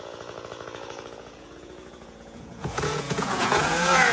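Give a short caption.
Stihl chainsaw cutting into a hot tub's foam and shell at full throttle, the engine pitch wavering under load.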